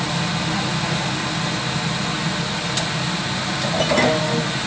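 Steady hiss of chicken feet and pork braising in soy sauce in a wok, with a sharp click about three seconds in and a few light clinks about a second later.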